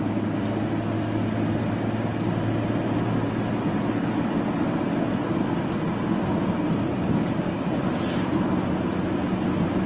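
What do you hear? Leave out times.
Car driving at steady speed on an open road, heard from inside: a continuous drone of engine and tyre-on-road noise.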